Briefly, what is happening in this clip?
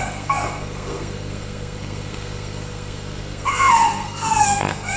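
West Highland white terrier whimpering and yipping out of sight.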